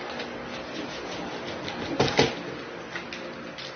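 Plastic-gloved hands handling small foil seasoning sachets and working raw chicken pieces in a plastic basin: light crinkling and rustling with small clicks, and a louder crackling rustle about two seconds in.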